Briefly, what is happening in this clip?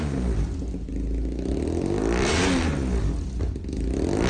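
BMW R nineT's 1170 cc air/oil-cooled boxer twin through a UN1T Garage aftermarket exhaust.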